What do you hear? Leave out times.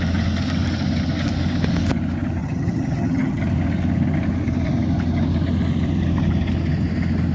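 Steady diesel drone of a rice combine harvester's engine.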